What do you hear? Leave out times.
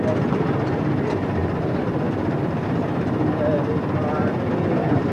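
Indistinct talk of miners underground over a steady rumbling noise.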